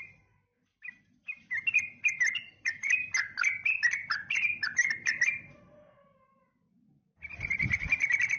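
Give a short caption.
Caged yellow-vented bulbul (trucuk) singing: a few short calls.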